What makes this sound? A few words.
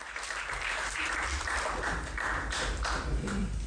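audience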